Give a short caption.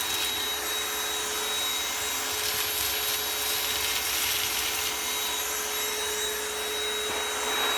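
Battery-powered vacuum cleaner running steadily with a high whine.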